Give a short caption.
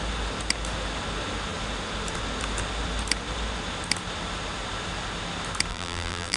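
Computer mouse clicking, about half a dozen single sharp clicks at irregular intervals, over a steady background hiss.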